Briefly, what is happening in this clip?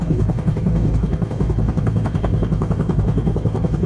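Helicopter engine and rotor noise heard from inside the cabin.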